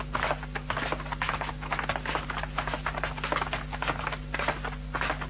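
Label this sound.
crackling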